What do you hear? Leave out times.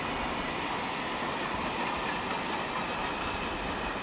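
A freight train of grain hopper wagons rolling past.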